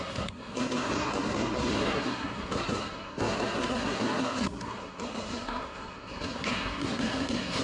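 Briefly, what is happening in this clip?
Thuds and rustling from movement close to the microphone.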